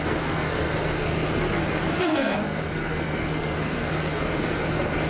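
Engine-driven machinery of an automatic pipeline welding station running steadily: a constant low hum under loud, even mechanical noise. A short falling sound cuts through a little under two and a half seconds in.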